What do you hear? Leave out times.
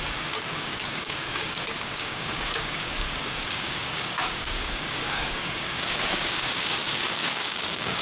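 Food sizzling in a hot pan.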